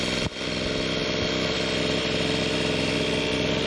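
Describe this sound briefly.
Zenoah G23LH two-stroke engine with a high-compression head kit and expansion pipe, running steadily on the stand.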